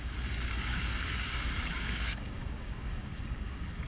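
Hiss of spraying fountain water that swells about half a second in and cuts off suddenly just after two seconds, over a low rumble of wind on the microphone.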